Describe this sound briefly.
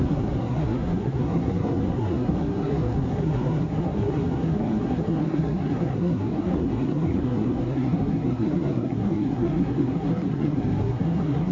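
Jet airliner engines heard from a cabin seat beside them.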